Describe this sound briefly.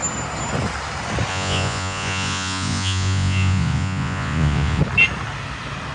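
Road traffic running past steadily.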